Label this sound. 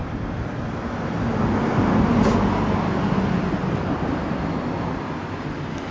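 passing vehicle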